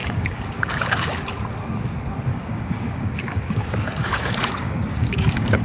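Water lapping and dripping against an inflatable kayak's hull, a few small splashes scattered through, over a steady low rumble of wind on the microphone.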